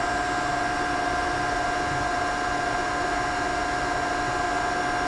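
Steady electrical hum with a constant hiss: the background noise of a voice-over recording setup, unchanging throughout.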